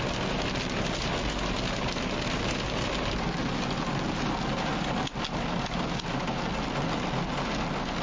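Rain mixed with small hail hitting a car's windscreen and roof, heard from inside the cabin: a dense, steady patter of countless small impacts.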